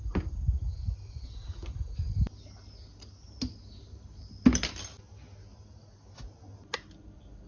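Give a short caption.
Scissors and needle-nose pliers clicking against a glass bottle's neck while a plastic ring is worked off it: a series of light, separate clicks and snips.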